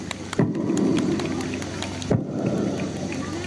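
Crowd applauding: a dense patter of many hands clapping, with a few louder single claps standing out.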